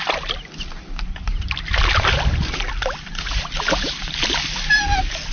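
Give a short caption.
Shallow seawater sloshing and splashing in irregular surges.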